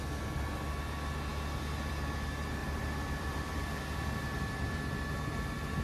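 Fire engine's engine running steadily to drive its water pump, feeding charged hoses: a heavy low drone with a steady high whine over it.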